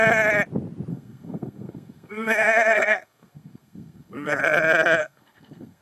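Three loud, wavering bleats, each under a second long and about two seconds apart.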